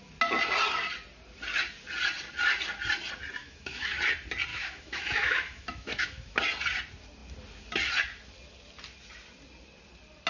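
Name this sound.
stirring pan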